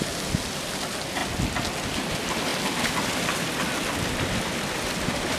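River water lapping and splashing against a muddy foreshore, with wind buffeting the microphone in low gusts, strongest at the very start.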